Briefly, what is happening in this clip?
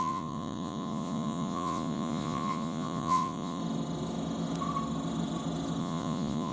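Z28-215 two-axis thread rolling machine running, its two grooved dies rolling a thread onto a steel rebar: a steady mechanical hum with a wavering high whine over it and a few short clicks.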